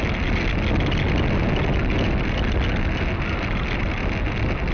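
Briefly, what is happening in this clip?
Steady wind rumble on the microphone of a camera on a moving bicycle, over road and traffic noise.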